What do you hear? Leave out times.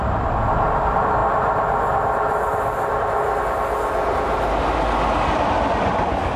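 Container freight train passing at speed.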